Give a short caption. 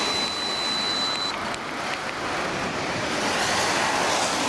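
Road traffic on a wet road: tyres hissing as cars pass, mixed with wind noise on the microphone.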